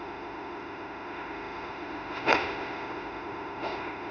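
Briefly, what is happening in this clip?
Golf iron striking the ball on a full fairway shot.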